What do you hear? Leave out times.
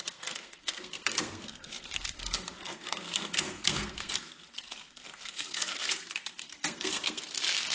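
Blue tape and protective plastic being peeled off the louvers of a wall-mounted electric shop heater.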